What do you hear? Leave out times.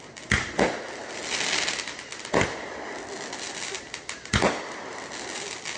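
Aerial fireworks going off.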